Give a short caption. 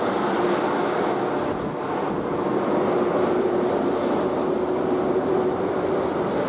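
A ČD class 151 electric locomotive and its passenger coaches running past.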